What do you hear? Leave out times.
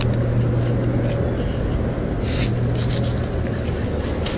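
Light scratching and scraping of a puppy's paws and claws on a pebbly exposed-aggregate patio.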